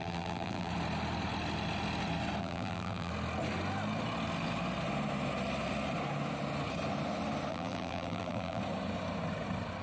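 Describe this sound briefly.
Sonalika tractors' diesel engines running steadily under load as they pull a loaded trailer stuck in mud.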